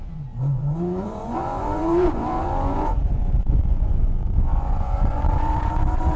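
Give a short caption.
Porsche 718 Cayman GT4 RS's naturally aspirated 4.0-litre flat-six under hard acceleration.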